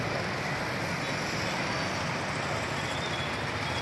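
Steady traffic noise from motorbikes and cars running along a busy city street.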